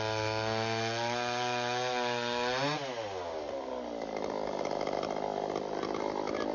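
66 cc Pioneer P41 two-stroke chainsaw, its muffler baffle removed, cutting through a log at full throttle. The engine's pitch climbs as the chain finishes the cut, then drops sharply about two and a half seconds in as the saw comes free and falls back to a rough idle.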